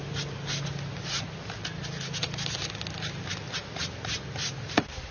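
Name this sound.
knife peeling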